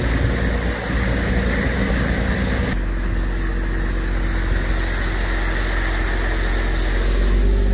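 Fishing boat's inboard diesel engine running under way, a loud steady drone. The drone grows louder near the end, then drops suddenly.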